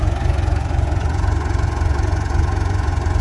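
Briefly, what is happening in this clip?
Massey Ferguson 285 tractor's diesel engine idling steadily with a low, even throb.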